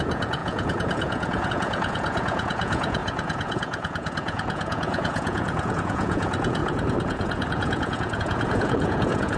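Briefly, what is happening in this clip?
Two-wheel walking tractor's single-cylinder diesel engine running steadily with a fast, even knocking beat, while its rotary tiller works through wet paddy mud.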